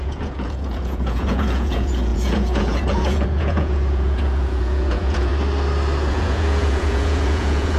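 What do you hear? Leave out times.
Heavy diesel excavator engine running steadily under load.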